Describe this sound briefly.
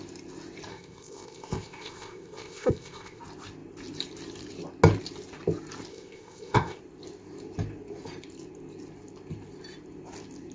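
Hands rubbing oil and seasoning into the skin of a raw turkey crown: soft wet squelching and rubbing, broken by a few sharper smacks.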